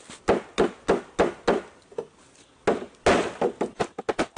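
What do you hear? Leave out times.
Blade chopping into a bamboo tube resting on a log. Five hard, separate chops come first.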